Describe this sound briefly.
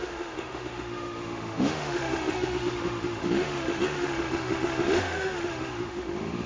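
Dirt bike engine starting.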